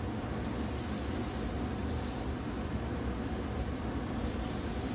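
Marinated beef short ribs sizzling on a hot kamado grill grate, a steady hiss over a low rumbling noise.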